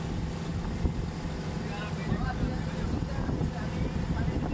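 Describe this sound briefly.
Passenger water bus's inboard engine running steadily underway, a low even drone, with faint passenger chatter over it.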